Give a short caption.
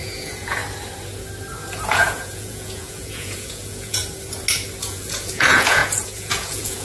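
Cashew nuts and raisins sizzling as they fry in ghee in a pan, with a spoon clicking and scraping against the pan.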